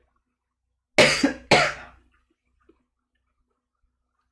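A man coughing twice in quick succession, two loud, sudden coughs about half a second apart.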